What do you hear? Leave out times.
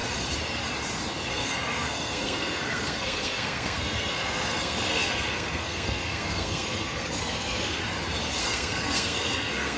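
Freight train's intermodal flatcars rolling past on steel wheels, with a wavering high squeal from the wheels on the rails.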